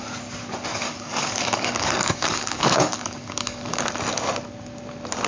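Plastic courier mailer pouch crinkling as it is handled and set down, loudest about two and a half seconds in, then a few lighter rustles near the end.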